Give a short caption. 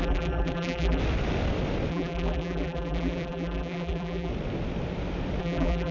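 Car driven at speed on a racetrack, heard through a camera mounted outside the car.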